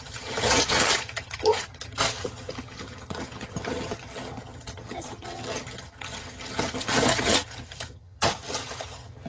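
Packing material from a new backpack being crumpled and handled, crinkling on and off, loudest about half a second in and again near the end.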